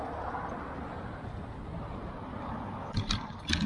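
Steady rushing noise of a bicycle ride through city streets, wind and tyre noise on the bike-mounted camera, with a few sharp clatters a little after three seconds in.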